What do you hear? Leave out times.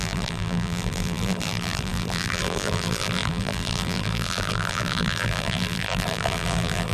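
Large knife sawing through a triggerfish's tough skin and flesh while filleting it on a wooden board.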